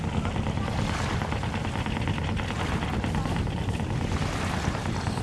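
Gusty wind buffeting the microphone ahead of an approaching thunderstorm: a steady rushing noise with a heavy, uneven low rumble that swells briefly near the end.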